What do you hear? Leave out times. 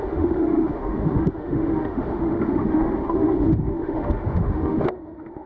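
Underwater rush and gurgle of flowing river water picked up by a submerged camera, with scattered sharp clicks.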